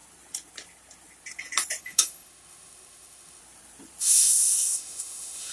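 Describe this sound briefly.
Metal ladle scraping and clinking against an aluminium pressure cooker while stirring onion-tomato masala, in scattered strokes. A short hiss.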